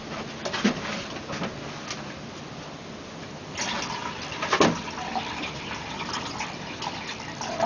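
Water poured from a cup into a reptile tank, splashing for a few seconds from about three and a half seconds in, after a couple of light knocks about half a second in.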